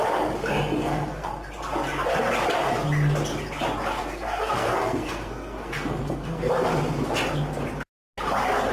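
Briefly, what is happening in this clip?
Waist-deep water sloshing and splashing in irregular surges as people wade through a flooded mine tunnel.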